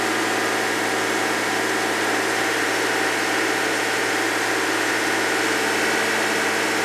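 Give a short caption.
2000 Audi A6's 2.8-litre V6 engine idling.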